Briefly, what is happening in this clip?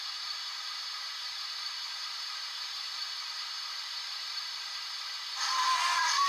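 DCC sound decoder in a model of the LMS Coronation-class steam locomotive City of Sheffield, playing a steady steam hiss while the engine stands.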